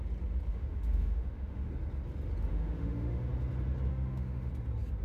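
Kenworth W900 semi truck's diesel engine running, heard from inside the cab as a deep, steady rumble; about halfway in, a steadier humming engine note sets in.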